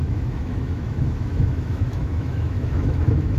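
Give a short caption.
Cargo van driving along a dirt track, heard from inside the cab: a steady low rumble of engine and tyres.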